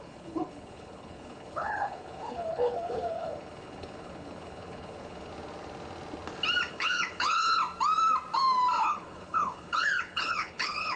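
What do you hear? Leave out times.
A small dog whining.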